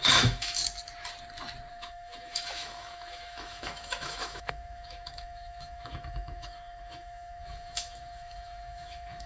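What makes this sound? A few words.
handling sounds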